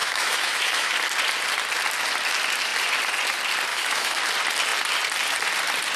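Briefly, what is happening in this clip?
Audience applauding steadily in a concert hall.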